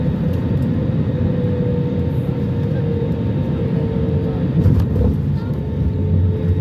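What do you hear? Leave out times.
Jet airliner cabin noise on final approach: a steady rumble of engines and airflow with a steady whine that wavers slightly in pitch.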